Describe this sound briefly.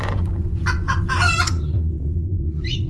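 A string of short, sharp animal-like calls, with two longer calls among them, over a loud, steady low rumble.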